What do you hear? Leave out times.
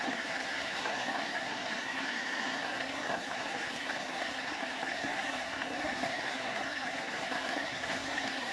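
Sweet corn kernels deep-frying in hot oil in a lidded steel pot: a steady sizzle of bubbling oil, with a steady low hum underneath.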